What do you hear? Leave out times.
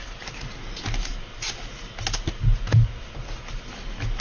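Trading cards being handled on a table: soft, irregular clicks, taps and rustles as cards are slid, stacked and set down, a few with a light knock.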